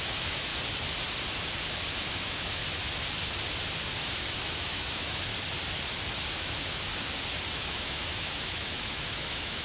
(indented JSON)
{
  "title": "Former rail line, Jindřichovice pod Smrkem, Czechia - wind in the forest trees",
  "date": "2017-08-06 15:00:00",
  "description": "A mixed forest offers a slightly varied 'white noise' sound in the wind. Tascam DR-100 with primos.",
  "latitude": "50.96",
  "longitude": "15.28",
  "altitude": "418",
  "timezone": "Europe/Prague"
}